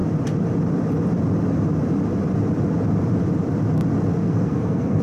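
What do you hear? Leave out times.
Steady cabin drone of an Airbus A319-111 in flight, heard from a window seat over the wing: the low, even rumble of its CFM56-5B engines and airflow over the fuselage.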